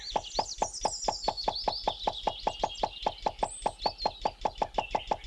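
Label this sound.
knocking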